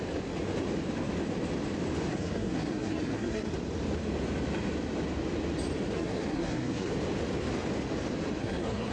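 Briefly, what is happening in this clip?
Intermodal freight train rolling steadily past: a continuous rumble of steel wheels on rail with clickety-clack over the rail joints.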